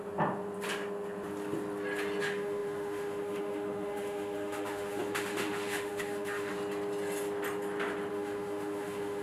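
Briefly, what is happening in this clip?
A steady machine hum with several fixed tones runs throughout. Over it come scattered knocks and clanks of metal and wood as a wood fire under a large cooking pot is stoked with an iron rod.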